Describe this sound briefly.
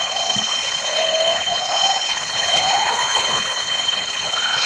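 A green pigeon (punai) giving a string of long, gently rising whistled notes, the later ones climbing higher, over a steady high insect drone.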